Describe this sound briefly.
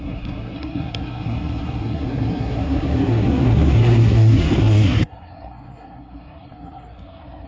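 Rumble of a passenger train on the main line, growing steadily louder as it nears.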